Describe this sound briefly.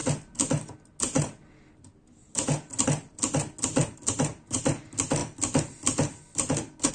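Chevron portable manual typewriter being typed on: quick runs of sharp key strikes in about six bursts, separated by short pauses.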